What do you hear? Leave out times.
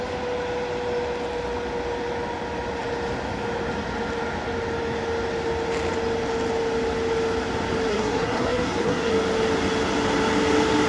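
EP07 electric locomotive approaching along the station track, its running rumble growing louder.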